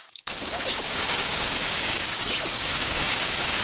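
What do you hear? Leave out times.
Plunge router running at full speed, boring a bench-dog hole into the MFT tabletop through the jig: a steady high whine over the cutting noise.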